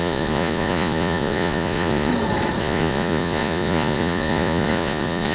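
Silk-reeling machine running steadily, a continuous mechanical rattle with a faint whine, as it unwinds silk filaments drawn from cocoons soaking in warm water.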